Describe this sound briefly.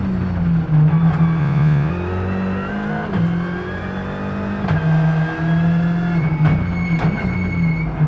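Ford Fiesta R5 rally car's 1.6-litre turbocharged four-cylinder engine heard from inside the cabin, driven hard: the engine pitch climbs and drops sharply several times as the driver shifts the sequential gearbox, over a constant low drone, with a few sharp clicks.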